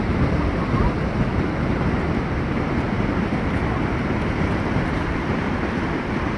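Steady roar of heavy ocean surf breaking on the shore, with wind on the microphone.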